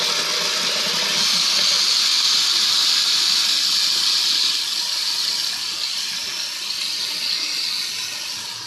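Bathroom sink faucet running, its stream splashing onto a Rubik's cube in the basin. A steady rushing splash starts abruptly just after the start and gets a little quieter in the second half.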